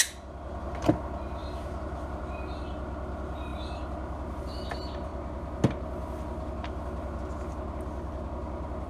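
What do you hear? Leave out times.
Compressed-air blow gun blasting air in loud hissing bursts to blow dust out of the generator's air-cleaner foam.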